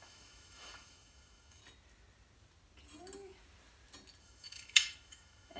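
Fired ceramic pieces being handled and lifted out of an electric kiln: faint scrapes and one sharp clink about five seconds in.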